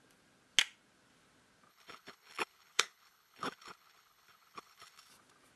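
Two sharp plastic snaps from a JBL Live Pro+ TWS earbud charging case being handled, with its magnetic lid and earbuds clicking into place. One comes about a second in and the other about three seconds in, with faint handling rustle between.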